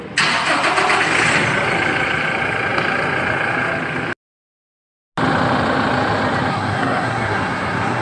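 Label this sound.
car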